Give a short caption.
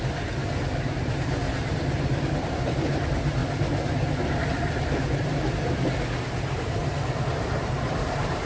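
Twin ALCo WDG-3A diesel locomotives under power, their turbocharged V16 engines chugging steadily, heard from alongside the leading unit. Wheel and rail noise run underneath, and a steady high whine sits above.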